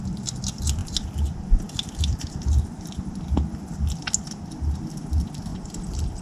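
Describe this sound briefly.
A hedgehog crunching and chewing food, a quick irregular run of small sharp crunches.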